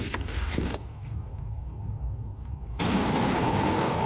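Protective plastic film crackling as it is peeled off a twinwall polycarbonate sheet, a few sharp crackles in the first second. From about three seconds in, a garden hose spray nozzle sprays water onto the sheet with a steady hiss.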